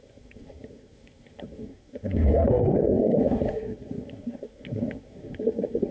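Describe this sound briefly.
Underwater.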